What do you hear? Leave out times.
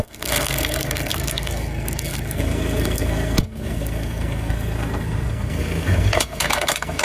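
A car tyre rolls over a series of objects.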